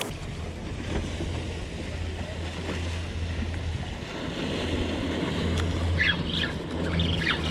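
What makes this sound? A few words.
fishing reel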